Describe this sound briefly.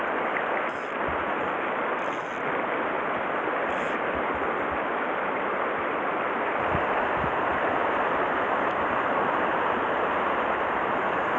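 Shallow river running fast over rocks in a riffle, a steady rush of water.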